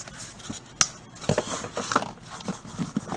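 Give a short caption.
A cardboard shipping case being opened and handled, with scattered scrapes, taps and knocks as the case is tipped and the shrink-wrapped trading-card hobby boxes slide out and are stacked.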